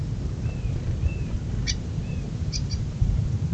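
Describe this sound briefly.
Birds calling: a string of short, slightly falling chirps and a couple of sharp calls.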